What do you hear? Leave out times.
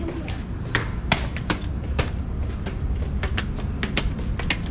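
Footsteps climbing concrete stairs and crossing a tiled deck, with a child's plastic clog sandals slapping on the stone.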